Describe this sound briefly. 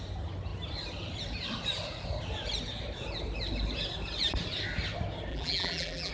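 Birds chirping and tweeting around a flock of feeding rock pigeons, with the odd flutter of pigeon wings.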